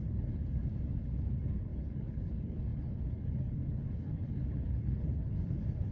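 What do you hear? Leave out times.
Steady low rumble of a car's engine and tyres on a paved road, heard from inside the cabin while driving.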